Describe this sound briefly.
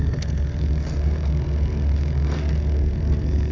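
A steady low mechanical hum on the boat, with a few light clicks and knocks as the landing net holding a freshly caught walleye is handled.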